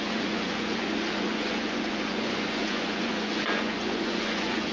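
Boat motor running with a steady hum over a constant rushing noise, with one short sharp click about three and a half seconds in.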